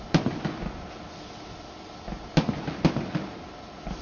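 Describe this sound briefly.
Aerial firework shells bursting overhead.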